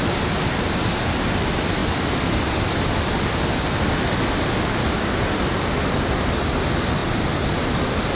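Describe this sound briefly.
Waterfall and rapids rushing over rock ledges, close by: a loud, steady, unbroken rush of white water.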